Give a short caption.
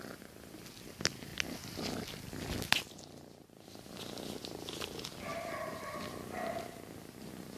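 Black-and-white cat purring steadily up close while its head is stroked.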